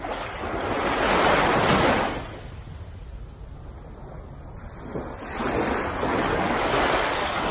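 Small waves washing up onto a sandy beach in two foaming rushes, the first swelling and fading about two seconds in, the second starting about five seconds in and lasting to the end, over a low steady rumble.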